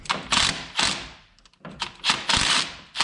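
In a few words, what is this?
power tool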